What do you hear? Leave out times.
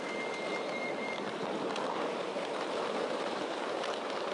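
A miniature railway train running from on board: steady rolling rumble of its wheels on the rails, with scattered sharp clicks over the track.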